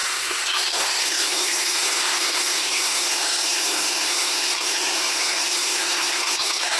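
Heavy construction machinery running with a steady whine, the sound changing abruptly about half a second in, with scattered short high chirps over it.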